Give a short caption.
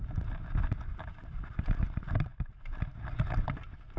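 Mountain bike ridden along a rough dirt singletrack, heard close up: a continuous rumble of tyres on the dirt with many rattling knocks and jolts from the bike over bumps.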